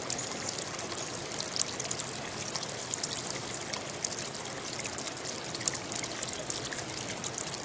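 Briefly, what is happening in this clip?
Small stream trickling and splashing over rocks: a steady rush of running water dotted with many small splashes.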